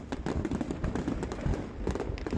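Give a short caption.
Aerial fireworks: many shells bursting in quick succession, their bangs overlapping over a constant low rumble, with no pause.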